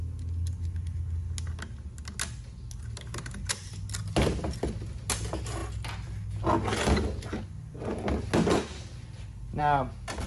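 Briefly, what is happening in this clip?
Metal transmission parts, the clutch drums and gear sets of a 6L90E automatic transmission, knocking and clinking as they are handled and set down on a metal workbench: a dozen or so sharp knocks at irregular intervals. A steady low hum runs underneath.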